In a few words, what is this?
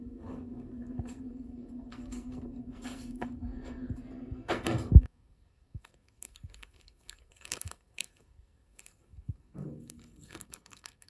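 plastic bag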